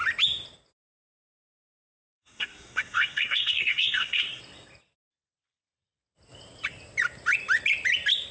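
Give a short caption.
Olive-winged bulbul singing.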